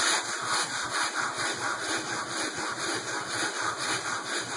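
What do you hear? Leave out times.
Ballpoint pen stroking across paper as lines are sketched.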